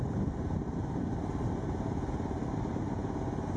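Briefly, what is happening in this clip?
Heavy machinery engine running steadily.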